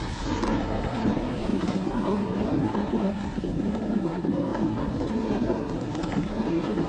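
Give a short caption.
Skis running over snow with wind rushing across the microphone, a steady noisy rumble.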